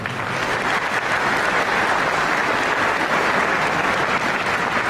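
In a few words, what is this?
audience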